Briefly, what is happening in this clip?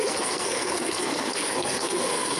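A small, shallow stream running and trickling over stones.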